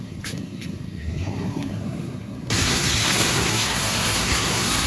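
Steady rain falling, an even hiss that comes in abruptly about two and a half seconds in and holds steady. Before it, a few faint crackles from a wood campfire.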